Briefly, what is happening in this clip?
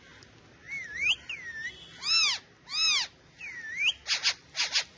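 Indian ringneck parakeets calling.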